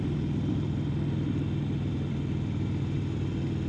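Harley-Davidson Sportster XL1200N's air-cooled V-twin engine running at a steady cruising speed, heard from the rider's seat, with its pitch unchanging.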